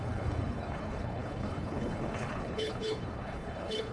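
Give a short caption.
Steady engine and road noise inside a Volvo low-floor city bus on the move.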